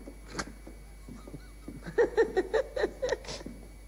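A person laughing in a quick run of short high-pitched bursts, starting about two seconds in, after a single sharp knock just over half a second in.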